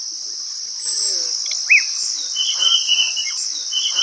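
Steady high-pitched chorus of crickets and other insects. From about a second in, a run of short, high squeaky calls and chirps rises over it; the loudest is a brief arching chirp midway through.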